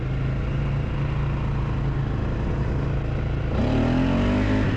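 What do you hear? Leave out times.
CFMOTO 850 quad bike's engine running as it is ridden, the pitch rising and falling with the throttle.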